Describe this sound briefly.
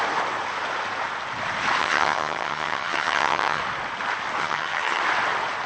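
Small waves breaking gently on a sandy beach, heard from about 30 cm away.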